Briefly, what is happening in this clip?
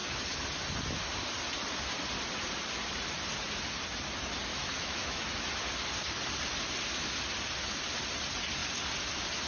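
Torrential wind-driven rain in a severe storm: a steady, unbroken hiss of a downpour.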